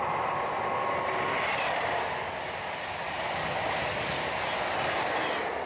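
KTX-Sancheon high-speed train passing close by at around 300 km/h: a loud rush of wheels on rail and air that swells twice, then eases off near the end.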